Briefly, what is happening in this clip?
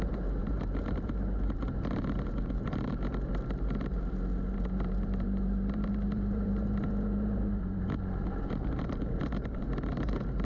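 Racing go-kart engine running hard through a lap, heard close up from a camera mounted on the kart.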